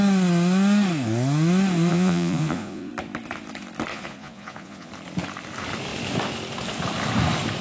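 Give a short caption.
Chainsaw running at high revs, its pitch wavering as it cuts through a tree's trunk.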